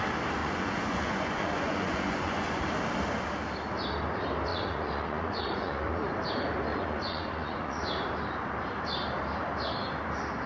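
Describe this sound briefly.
Steady background drone of distant road traffic, with a low hum that wavers slowly.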